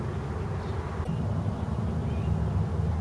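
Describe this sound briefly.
Outdoor background noise.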